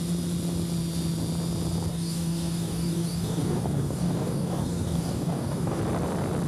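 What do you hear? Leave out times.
Hexcopter's six electric motors and propellers droning close to the microphone: a steady hum mixed with wind rushing over the mic.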